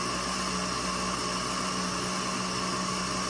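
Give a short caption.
Electric countertop blender running at a steady speed, mixing sugar and oil for a cake batter, with a constant motor hum under a hiss of whirling liquid.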